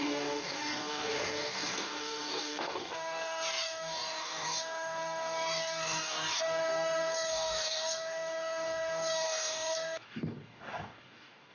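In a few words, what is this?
hand saw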